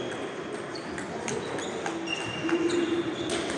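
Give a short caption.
Table tennis play in a large hall: the plastic ball clicking off bats and tables, many hits each with a short high ring, from several tables at once, over background voices.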